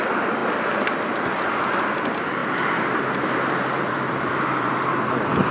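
A small electric motor on a fishing boat running steadily: a low hum under an even hiss, with a few faint ticks.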